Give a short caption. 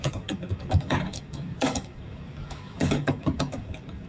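Typing on a computer keyboard: irregular keystrokes in quick runs with short pauses between words.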